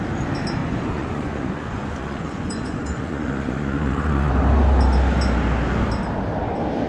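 Wind rushing over the microphone of a mountain bike riding along a roadside, mixed with road traffic noise. A low rumble swells to its loudest about halfway through and fades, and a few faint light ticks come from the bike.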